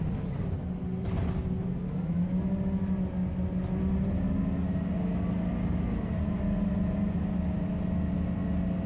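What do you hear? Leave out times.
Scania K270UB bus's rear-mounted five-cylinder diesel engine running under way, heard from inside the saloon. A steady low drone is overlaid by a whine that rises and falls several times as the bus pulls away, changes gear and slows. A few sharp clicks and rattles come through.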